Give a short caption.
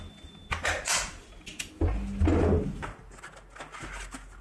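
Plastic cordless-tool battery packs and tools handled on a workbench: a series of clicks and knocks.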